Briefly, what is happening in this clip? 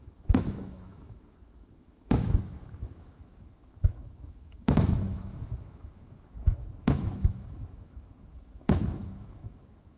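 Aerial firework shells launching and bursting overhead in quick succession: about twenty sharp bangs.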